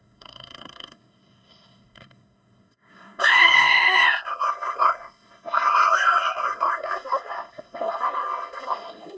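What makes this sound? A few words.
cat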